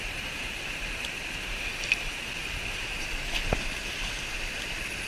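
Steady rush of river water, with a few faint ticks and one sharper knock late on; the sound cuts off suddenly just before the end.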